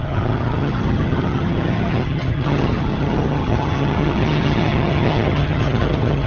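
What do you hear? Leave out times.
Honda Super Cub C125's 125 cc single-cylinder four-stroke engine and exhaust running under way, with road and wind noise.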